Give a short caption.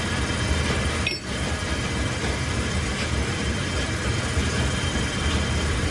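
Metal lathe turning a steel truck axle shaft, the motor and spindle running while the cutting tool shaves the steel into chips.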